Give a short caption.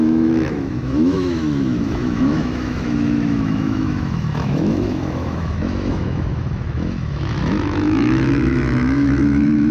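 KTM 350 SX-F four-stroke single-cylinder motocross bike engine under hard riding, its pitch repeatedly climbing under throttle and dropping back through gear changes and off-throttle moments.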